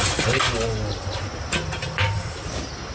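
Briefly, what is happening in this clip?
A few scattered light knocks and taps.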